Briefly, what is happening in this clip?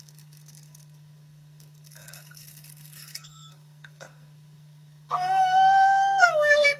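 Scissors snipping faintly through a thick beard.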